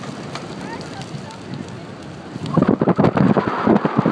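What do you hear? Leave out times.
Wind buffeting the microphone.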